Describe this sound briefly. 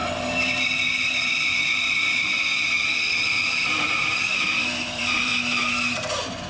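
Band saw running and cutting through a block of jacaranda hardwood.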